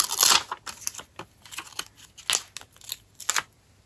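Sheet of clear photopolymer stamps handled and a stamp pulled off its plastic backing. A crinkling rustle in the first second, then scattered light clicks and ticks, with two sharper ones about a second apart near the end.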